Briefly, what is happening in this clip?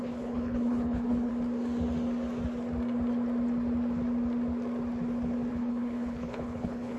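Rotary carpet-cleaning machine running over carpet, its motor giving a steady hum with a low even tone over the scrubbing noise.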